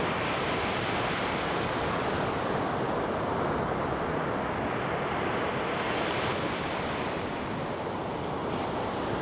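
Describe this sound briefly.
Sea surf breaking and washing up a sandy beach: a steady rush of waves that swells and eases with each wave.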